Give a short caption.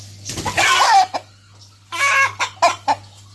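Chicken calls.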